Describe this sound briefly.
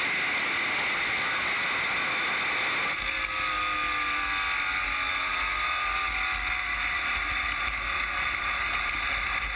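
Nostalgia top fuel dragster's supercharged engine, heard close up from the car's own chassis on a short test pass. It runs hard.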